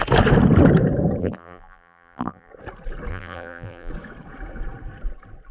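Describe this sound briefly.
Water splashing and sloshing as an action camera is dipped into a pool.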